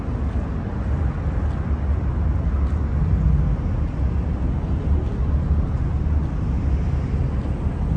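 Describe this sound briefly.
Street traffic.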